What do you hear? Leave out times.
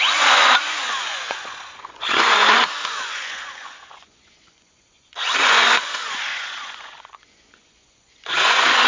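Small battery-powered Stihl chainsaw cutting through sticks.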